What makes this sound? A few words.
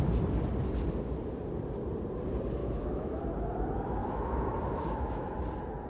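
rumble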